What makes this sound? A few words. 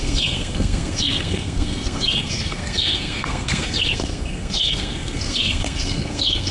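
bird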